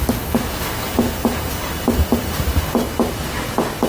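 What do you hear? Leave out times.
Abdominal percussion.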